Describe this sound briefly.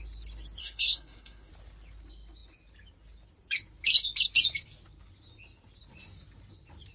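Lovebirds chirping.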